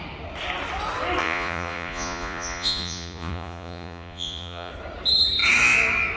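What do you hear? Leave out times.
Basketball game in a gymnasium: ball bouncing on the hardwood floor with sharp knocks, amid scattered spectators' voices and shouts echoing in the large hall.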